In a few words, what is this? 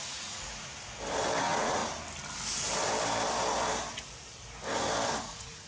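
wok stir-frying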